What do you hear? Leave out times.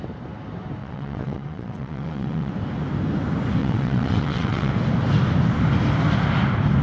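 Twin turbofan engines of an American Eagle Embraer E175 regional jet at takeoff power on the takeoff roll.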